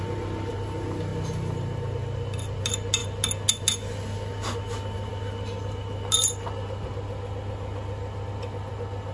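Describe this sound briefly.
Metal lathe's motor humming steadily while the spindle is stopped, with several bursts of sharp metallic clinks and taps as the cast-iron hub is loosened and shifted in the chuck jaws.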